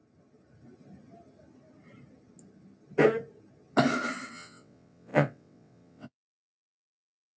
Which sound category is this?
Sound effects > Other